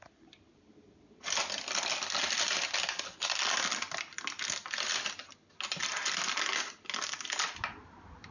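Baking parchment crinkling and rustling as it is handled around a freshly baked loaf, a dense crackle in several bursts with short breaks, stopping about seven and a half seconds in.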